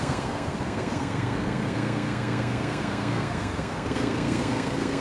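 Street traffic with a motor vehicle's engine running, a low steady hum through the middle that gives way to a higher engine note near the end.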